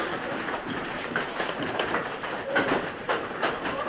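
Wooden machinery of a working Dutch windmill running: a continuous rumbling clatter with knocks repeating every half second or so.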